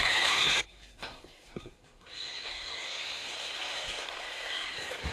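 Small electric motor and gears of a remote-control toy car whirring as it drives across a wooden floor, loud at first, cutting out abruptly about half a second in, then returning softer and steady with slight rises and falls in pitch.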